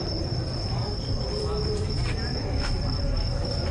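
A cricket chirring in one steady high-pitched tone, with faint voices and a low rumble underneath.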